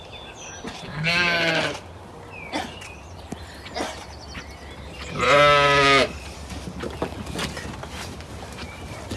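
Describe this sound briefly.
Zwartbles sheep bleating: two long, quavering bleats.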